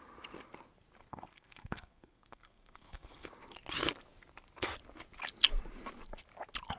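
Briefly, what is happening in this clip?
A person eating close to the microphone: irregular wet mouth clicks, chewing and short slurps.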